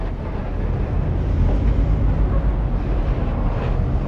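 Steady low rumble of street traffic engines.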